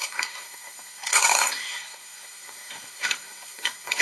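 A few light clicks and one brief clatter about one and a half seconds in: makeup products and tools being picked up and handled.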